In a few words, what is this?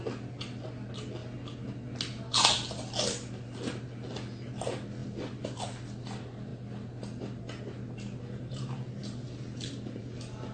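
chewing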